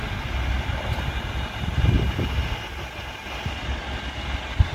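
A low, steady mechanical rumble, swelling briefly about two seconds in, with one short knock near the end.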